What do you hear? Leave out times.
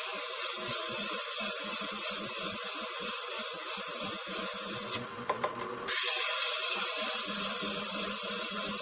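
An agate ring stone being ground against the spinning flat lap of a faceting machine.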